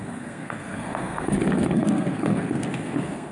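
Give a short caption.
Aerial fireworks display.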